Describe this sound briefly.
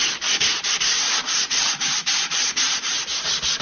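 Hand sanding of the metal canister of an old rusty hand-crank ice cream maker with an abrasive pad, in fast back-and-forth scratchy strokes.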